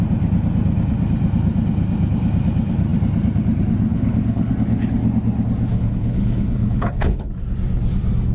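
1968 Pontiac GTO's 400 four-barrel V8 idling steadily, with a single thump about seven seconds in.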